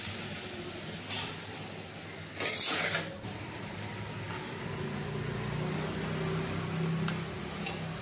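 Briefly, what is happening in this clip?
Oil sizzling on a hot iron tawa as a paratha fries in it after being brushed with oil.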